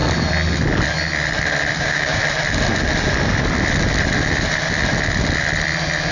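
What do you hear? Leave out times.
Small quadcopter's electric motors and propellers whirring steadily, heard close up from the craft itself.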